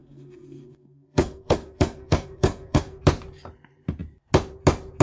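Hammer striking a steel punch to drive a stuck bearing out of a circular saw's cast aluminum housing. It is a quick run of about a dozen sharp metal strikes, roughly three a second, with a short pause partway through.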